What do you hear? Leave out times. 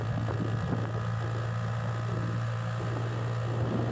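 A car's engine and tyre noise heard from inside the moving car.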